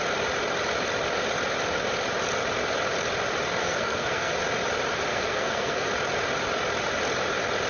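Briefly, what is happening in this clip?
Vevor 5 kW diesel air heater running steadily on full power: an even whoosh of its blower fan and burner, with faint regular ticks of the fuel pump.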